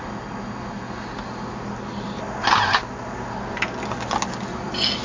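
Two sharp clicks close together about two and a half seconds in, then a scatter of lighter clicks and taps, over a steady low hum.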